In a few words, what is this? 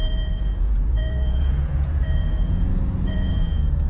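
car warning chime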